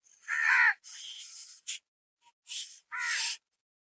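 A bird giving a series of short, harsh calls, the loudest about half a second in and another strong one about three seconds in.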